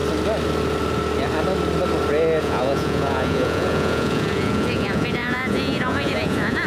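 Scooter engine running at a steady cruise under wind and road noise while riding. A person's voice, wavering up and down in pitch, comes in at times, most in the second half.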